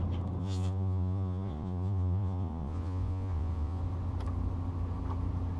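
Steady low drone of a fishing boat's motor running, with a sharp click about half a second in.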